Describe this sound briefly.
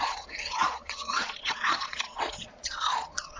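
Close-miked biting and crunching of hard pink spoon-shaped sweets coated in green powder: many sharp crackling bites and chews in quick succession, over a faint steady hum.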